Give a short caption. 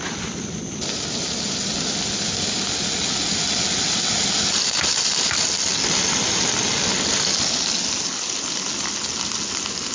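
Homemade meatball patties sizzling in oil in a frying pan on a camping stove.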